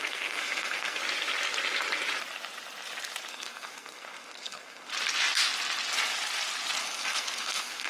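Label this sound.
frying pan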